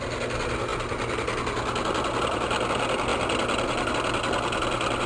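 Homemade three-phase induction motor running at full speed, its coffee-can rotor spinning between transformer-core stator coils: a steady low hum with a fast, even mechanical whirr.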